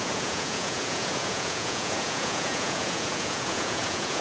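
A small waterfall pouring over rocks into a pool: a steady, unbroken rush of water.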